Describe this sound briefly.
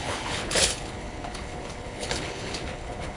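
Screwdriver and the metal terminal screws and mounting strap of a GFCI receptacle clicking and scraping as the receptacle is wired and handled: a series of sharp clicks.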